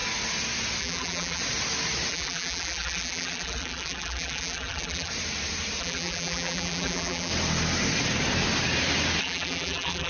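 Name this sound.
car wash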